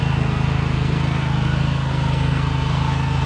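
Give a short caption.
A large engine idling steadily: a low, even drone.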